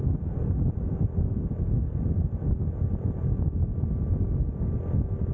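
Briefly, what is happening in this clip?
Wind buffeting the microphone on a moving motorcycle, over a Honda CT125's air-cooled 125 cc single-cylinder engine running steadily at cruising speed.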